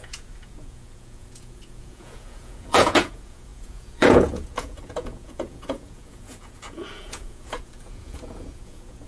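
Knocks and clicks of a screwdriver and the plastic housing of a McCulloch Mini Mac 30 chainsaw being handled during disassembly. Two loud knocks come about a third and about halfway through, followed by scattered light clicks.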